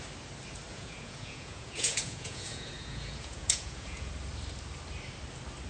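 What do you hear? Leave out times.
Intermittent light clicks, taps and scrapes of hands-on work.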